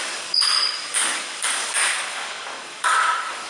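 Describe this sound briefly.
Table tennis ball clicking off paddles and the table in a string of sharp hits, each trailing off in the hall's echo.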